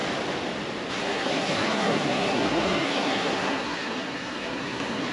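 Ocean surf washing up a sandy beach, the wash of a breaking wave swelling about a second in and easing off near the end, with wind on the microphone.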